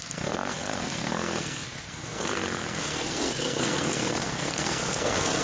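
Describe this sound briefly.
Several enduro dirt bike engines revving hard under load as the bikes climb a trail section, their pitch rising and falling over and over as the throttle is worked.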